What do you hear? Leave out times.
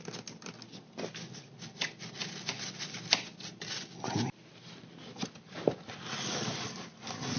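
Nylon chain brush scrubbing a Honda Rebel 500's kerosene-wet drive chain, an irregular scratching and rustling.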